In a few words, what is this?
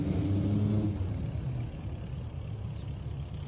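car engine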